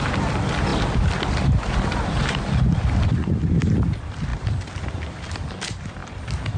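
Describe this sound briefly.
Footsteps in slide sandals.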